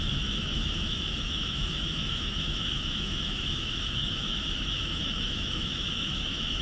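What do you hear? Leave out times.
A steady night chorus of frogs from nearby rice paddies, heard as even high calling.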